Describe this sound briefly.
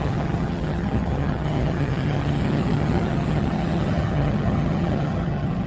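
Steady road-traffic noise, with vehicles passing close by in several swells that rise and fade.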